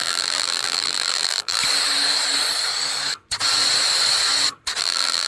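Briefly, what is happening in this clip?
A pressure washer runs with a foam cannon spraying snow foam: a steady hiss with a high whine.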